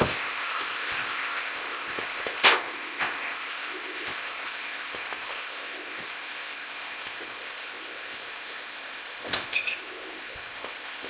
Rimogne, France - Walking into the inclined shaft
This is the very big inclined tunnel leading to the center of the underground quarry. I'm quietly walking, climbing the shaft. A lot of water flows everywhere.
11 February 2018, ~12:00